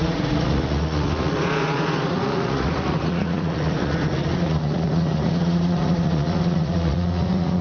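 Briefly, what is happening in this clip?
Blade 350 QX quadcopter's four brushless electric motors and propellers, heard through the onboard GoPro, running with a steady drone whose pitch wavers as the craft manoeuvres.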